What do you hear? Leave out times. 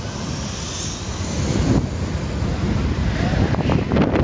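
Four-engine Airbus A340 airliner throttling up for takeoff: a rumbling jet noise with a high whine rising in pitch.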